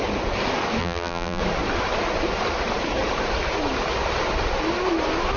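Steady rushing of water, like a stream, with faint distant voices of people near the end.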